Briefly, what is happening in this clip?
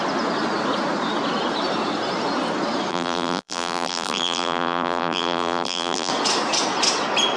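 Steady background hiss.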